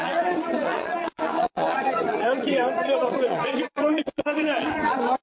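Many men's voices talking over one another in a crowded room. The sound cuts out completely for a moment several times.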